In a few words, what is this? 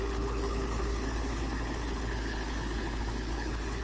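diesel engine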